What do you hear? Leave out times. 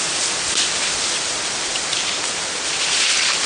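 Leaves and brush rustling as a person moves through forest undergrowth, over a steady hiss.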